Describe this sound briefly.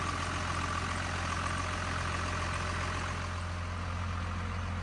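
Cummins 5.9-litre diesel of a 1999 Ford F800 idling steadily.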